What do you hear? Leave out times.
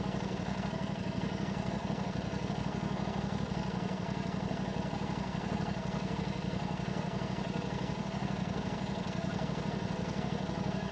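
Aprilia RS660's parallel-twin engine idling steadily through a Mivv aftermarket exhaust.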